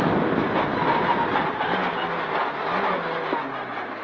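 Cabin noise inside a Mitsubishi Lancer Evo X rally car: engine and tyre noise, growing steadily quieter as the car slows for a hay-bale chicane.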